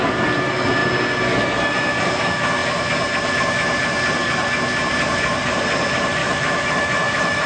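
Automatic sheet-metal hairline finishing machine running: a loud, constant mechanical noise with a steady high whine in it.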